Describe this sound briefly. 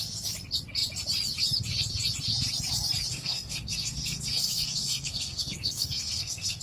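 Bird-lure (pikat) recording of many small birds: a dense, continuous high-pitched chatter of rapid ticks and trills.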